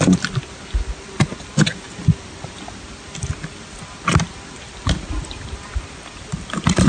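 Scattered soft wet squelches and small clicks of hands working inside a red deer's opened body cavity, freeing the diaphragm and stomach during field dressing. A few louder ones come about four seconds in and near the end.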